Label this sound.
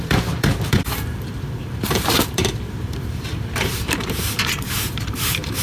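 hammer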